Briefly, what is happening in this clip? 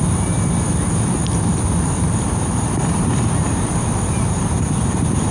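Steady high-pitched insect chorus, two unbroken buzzing tones over a low rumble.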